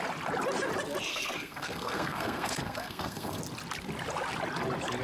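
Sun Dolphin pedal boat under way: the paddle wheel churning and splashing water, with a couple of sharp knocks from the boat near the middle.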